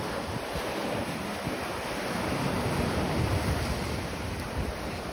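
Sea waves washing in steadily, with wind rumbling on the microphone; the sound swells a little around the middle.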